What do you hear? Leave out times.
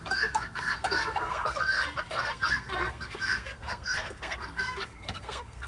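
A small flock of chickens clucking continuously while pecking at a plastic tub of salad greens, with many sharp clicks of beaks striking the food and tub.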